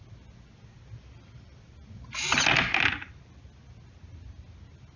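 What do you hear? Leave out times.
Servo-driven kicking machine clattering: hobby servos whir and plastic parts knock in short bursts.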